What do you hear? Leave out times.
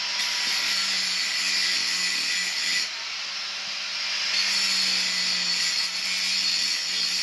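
Electric angle grinder running with its disc cutting into a metal plate for a hoe blade: a steady motor hum under a loud, continuous grinding hiss that eases and picks up again several times as the disc is pressed into the steel.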